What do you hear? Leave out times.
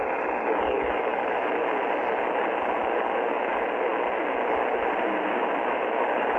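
Icom IC-R30 receiver in upper-sideband mode on 6.955 MHz giving out steady shortwave static with a weak pirate station's signal buried in the hiss.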